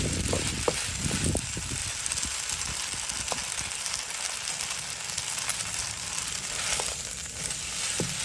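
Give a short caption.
Glass noodles stir-frying in a nonstick pan.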